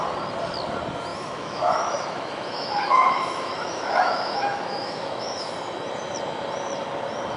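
Birds calling: a rapid run of short, high chirps, with a few louder, lower calls about two, three and four seconds in.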